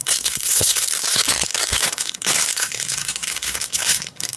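Foil trading-card booster pack (Panini Adrenalyn XL Euro 2016) crinkling loudly in the hands as it is torn open, a dense crackle with a few sharper snaps, dying away about four seconds in.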